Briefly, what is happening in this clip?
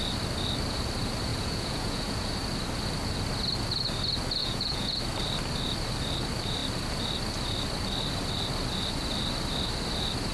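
Crickets chirping.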